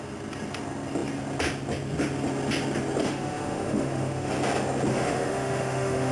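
A steady low hum under a scatter of about eight light clicks and taps, spread over a few seconds, from a spoon and dish as a baby is spoon-fed mashed banana.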